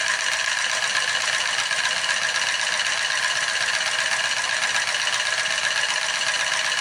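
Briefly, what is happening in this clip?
Homemade steam turbine, a CD wheel driven by a steam jet from a candle-heated soda-can boiler, spinning with a steady, rapid mechanical whir and rattle.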